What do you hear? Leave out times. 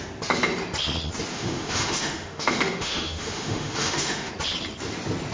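Automatic mask ear-loop welding machine with its folding and counting conveyor running.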